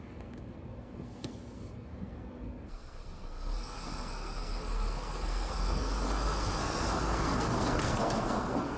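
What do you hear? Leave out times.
Heavy dump truck driving past close by.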